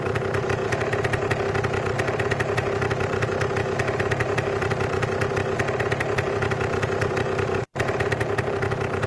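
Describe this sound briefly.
Home-built ultralight trike powered by a 200 cc motorcycle engine, running loud and steady at high speed.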